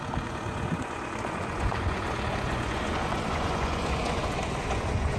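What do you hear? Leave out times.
Pickup truck towing a tanker trailer driving slowly past: a low engine and tyre rumble with a crackling hiss, swelling as it goes by.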